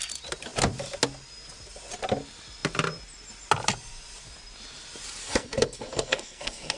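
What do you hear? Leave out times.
Plastic airbox of a Vauxhall Astra Mk5 being worked loose and lifted out of the engine bay: irregular knocks and clicks of plastic with short plastic squeaks in between.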